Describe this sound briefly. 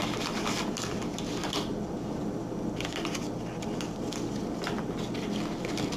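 Scattered light clicks and plastic rustling of a diamond-painting tool kit being packed: a plastic drill pen and placer tips tapping and a clear plastic pouch being handled.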